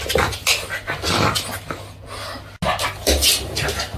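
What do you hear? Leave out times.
Boston terrier panting hard in quick breathy bursts while playing, with scattered short clicks and scuffs.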